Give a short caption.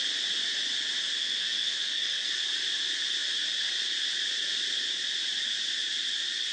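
Steady, high-pitched insect chorus.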